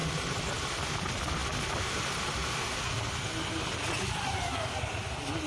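A young man moaning in pain, with brief low moans now and then and one falling moan about three and a half seconds in, over a steady rushing noise.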